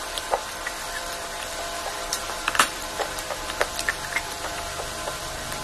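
Close-miked chewing and mouth sounds: short wet clicks and smacks scattered irregularly over a steady background hum.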